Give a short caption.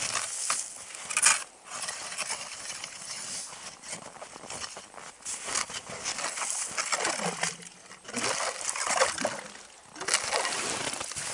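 Hand ice auger's blades grinding down through lake ice.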